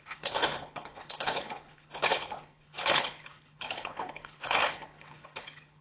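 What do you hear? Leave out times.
Turning tool cutting an axe-hewn wooden bowl blank on a foot-powered pole lathe.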